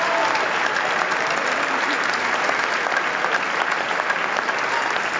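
Audience applauding steadily, a dense patter of many hands clapping, with a few faint voices mixed in.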